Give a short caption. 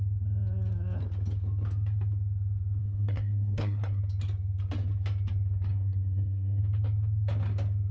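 Truck engine running with a steady low drone, with scattered clicks and knocks on top.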